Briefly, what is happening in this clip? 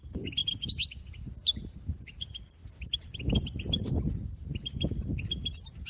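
European goldfinch calling: quick, repeated twittering chirps that run on almost without a break. A low rumble swells and fades underneath.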